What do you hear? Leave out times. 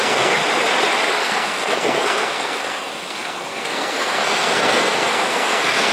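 Small surf washing up over the sand at the water's edge and draining back.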